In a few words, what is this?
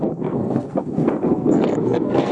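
wind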